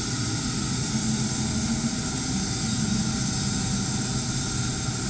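Steady low machine hum with a faint hiss above it, even in level throughout.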